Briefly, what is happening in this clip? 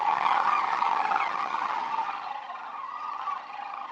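A large flock of sandhill cranes calling all at once: a dense chorus of overlapping rattling bugles.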